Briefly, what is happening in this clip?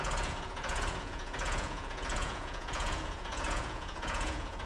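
Ford 3600 tractor's three-cylinder diesel engine running as the tractor is driven slowly forward.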